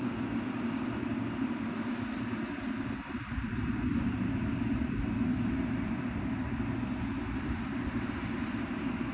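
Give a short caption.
XCMG motor grader's diesel engine running steadily as the machine works.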